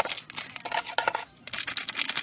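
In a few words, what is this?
slime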